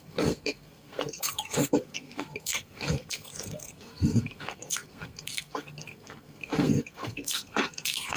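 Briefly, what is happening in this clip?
Close-miked mouth sounds of someone eating a wet grey paste from the fingers: irregular sticky smacks, squelches and small crunches.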